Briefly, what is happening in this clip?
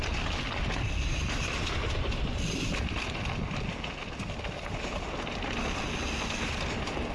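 Mountain bike riding a dirt trail: wind noise on the microphone, tyres rolling and the bike rattling over roots and bumps.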